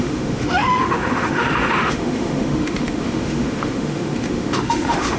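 A cat mewing: one rising call about half a second in, and a shorter wavering call near the end, with a few soft clicks before it.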